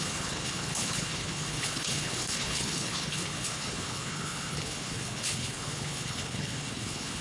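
A steady low motor hum, with a few short, sharp clicks over it; the loudest click comes a little over one and a half seconds in.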